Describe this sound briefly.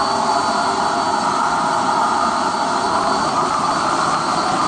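Spray-tan machine running: the turbine blower and the spray gun give a steady, loud rushing hiss with a thin high whine in it.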